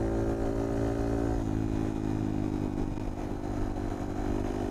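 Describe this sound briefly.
Honda Monkey with a Kitaco 181cc big-bore single-cylinder engine running steadily at road speed, together with the loud road hum of knobby Shinko Mobber tyres on pavement.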